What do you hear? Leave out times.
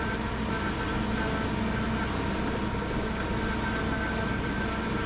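Valtra A93 tractor's diesel engine running steadily under load, with the Agrimaster KP 2600 flail mower spinning and chopping tall grass.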